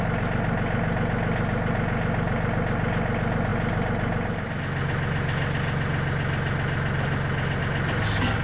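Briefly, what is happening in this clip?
John Deere 3320 compact tractor's diesel engine idling steadily.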